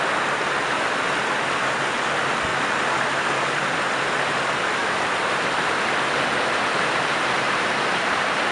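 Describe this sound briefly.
Creek water rushing steadily over a shallow rocky riffle, an even unbroken rush.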